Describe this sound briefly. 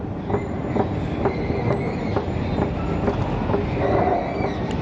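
Escalator running while being ridden.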